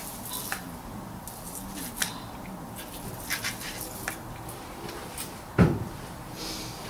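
Scattered clicks and light knocks of a hand working around a car's oil filter, reaching up past the exhaust to hand-tighten it, with one dull thump about five and a half seconds in.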